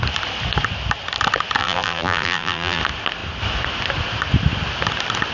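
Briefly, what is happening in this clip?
Heavy thunderstorm rain pouring down, a dense steady spatter crackling with the sharp ticks of drops hitting close by.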